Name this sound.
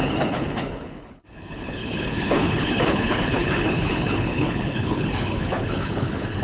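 subway train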